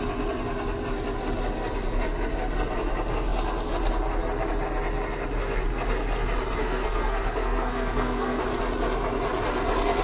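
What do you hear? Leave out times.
The small electric drive motor and gearbox of a 1/12-scale MN128 Jeep Rubicon RC crawler whining steadily as it drives over dirt and gravel.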